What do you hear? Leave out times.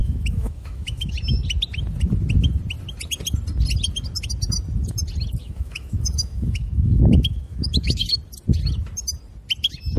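European goldfinch giving its rapid stuttering chatter, the 'betbeta' call used to stimulate caged goldfinches to sing. It comes as quick runs of dry, clicking chirps with short pauses, over a low rumbling noise that swells and fades.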